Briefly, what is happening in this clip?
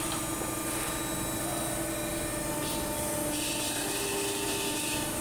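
Thin sheet-metal strip scraping and sliding along a press brake's die as it is fed into place.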